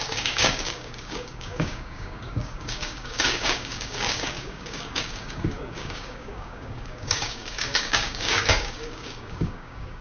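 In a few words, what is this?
card pack wrapper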